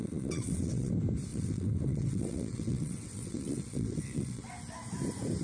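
Spray gun hissing in short on-off bursts as sanding sealer is sprayed onto plywood furniture, over a steady low rumble. A rooster crows about four seconds in.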